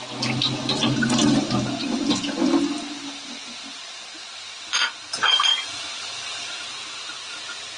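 Water running for about three seconds, like a tap, then two sharp clatters about five seconds in.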